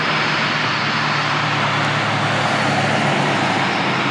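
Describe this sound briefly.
A single-engine Cessna propeller plane climbing out at full power.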